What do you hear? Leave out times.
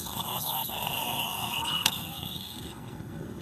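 Coffee poured from a Bialetti moka pot into an enamel mug.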